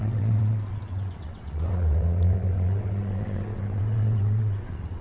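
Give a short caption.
Low steady rumble of the diesel locomotives on an approaching Norfolk Southern freight train, heard between horn blasts.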